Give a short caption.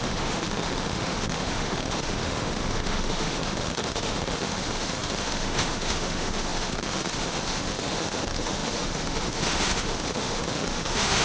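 Onboard audio of an RC jet in flight: a steady rushing hiss of airflow and electric ducted fan.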